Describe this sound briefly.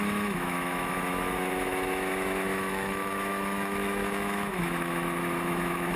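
Racing motorcycle engine at high revs, heard onboard with wind rushing past the microphone. Its pitch climbs and drops sharply at each gear change, several times.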